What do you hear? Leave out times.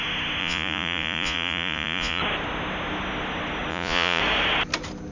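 Dial-up modem connection noise: a harsh, telephone-band hiss that steps up and down in level in stages.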